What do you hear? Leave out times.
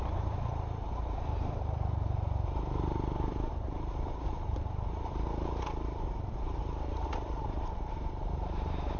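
Royal Enfield Himalayan BS6's 411 cc single-cylinder engine running steadily while ridden along a dirt trail, heard from the rider's position.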